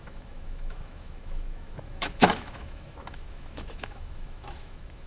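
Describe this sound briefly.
Rustling and crunching of rubbish, such as a cardboard box, being picked up with a litter grabber between cinema seats.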